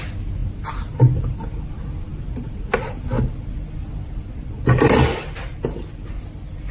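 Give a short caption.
Wooden parts and small tools being handled and set down on a wooden workbench: scattered sharp knocks and clicks with some rubbing, a few of them louder.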